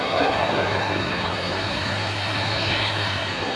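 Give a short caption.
Engine of a lifted Jeep Cherokee XJ running at a steady pitch as it drives slowly through snow.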